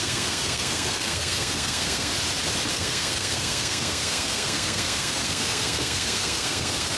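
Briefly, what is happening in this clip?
Steady rain: an even hiss with a few faint drop ticks here and there.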